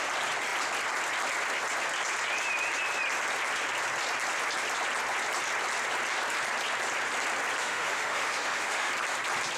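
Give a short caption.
Audience applauding: steady, dense clapping from a roomful of people.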